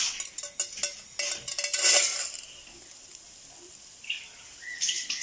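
Dry vermicelli strands tipped from a bowl into a steel pot, rattling and clicking against the metal for about two seconds, then a few lighter clinks near the end.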